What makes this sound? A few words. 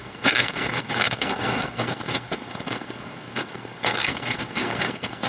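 crochet hook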